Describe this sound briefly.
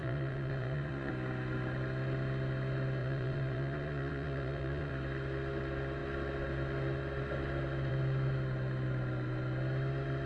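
Outboard jet motor driving an inflatable boat under way, running steadily.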